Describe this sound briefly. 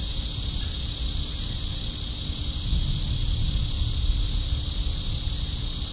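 Insect chorus: a steady, high-pitched shrill hiss running without a break, over a low rumble.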